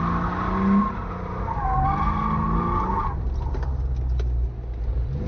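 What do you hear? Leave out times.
BMW E36 drift car doing donuts, heard from inside the cabin: the engine revs rise again and again while the rear tyres squeal in a long, wavering screech.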